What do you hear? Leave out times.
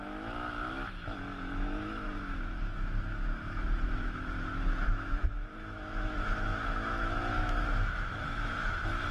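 A 160 cc pit bike's single-cylinder four-stroke engine being ridden hard.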